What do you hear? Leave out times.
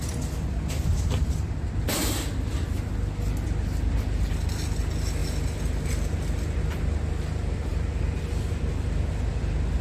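Scania G450 truck's 13-litre inline-six diesel idling with a steady low rumble.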